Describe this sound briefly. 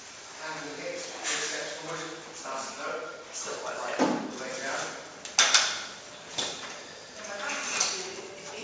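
Rubber bumper plates being slid onto the steel sleeves of a barbell, with a handful of sharp clanks of plate against bar.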